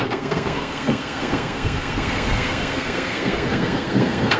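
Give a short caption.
Cab sound of a DR class 50 steam locomotive: a steady roar and hiss of the coal fire and steam, with heavy storm wind.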